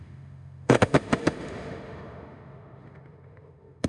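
100-shot firework cake firing: a rapid run of about six sharp bangs about a second in, fading away over the next second or so, then another short, dense burst of reports near the end.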